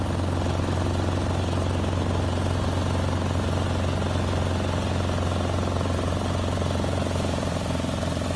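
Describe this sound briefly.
A small single-cylinder diesel engine on a rice thresher is being hand-cranked.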